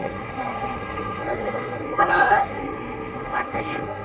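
A horn toots once, a single steady note about half a second long, a little over two seconds in, over a steady hum of city traffic.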